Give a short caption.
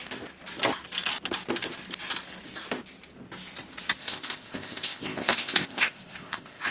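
A sheet-metal drawer being handled and fitted onto its ball-bearing drawer slides: irregular metallic clicks, knocks and clatter.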